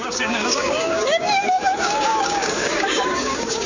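Several people talking and calling out at once in an emotional crowd at a reunion. Near the middle, one voice is drawn out in a long, high call.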